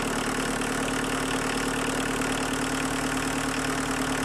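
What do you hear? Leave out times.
Volkswagen 1.6-litre four-cylinder turbodiesel idling steadily, heard from beside the open engine bay. The idle speed is being raised at the injection pump's idle screw for cold weather.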